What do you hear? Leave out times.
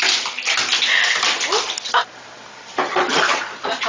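A cat's paws scrabbling and sliding on a hard bathtub surface, in short scraping bursts.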